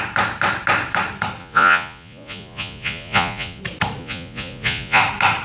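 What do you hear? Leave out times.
Cleaver chopping raw pig liver on a thick wooden chopping block.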